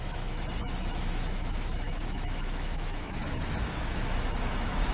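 Volvo bus with a Volgren Optimus body driving slowly past, its engine and tyres giving a steady low rumble, with a car passing close by near the end.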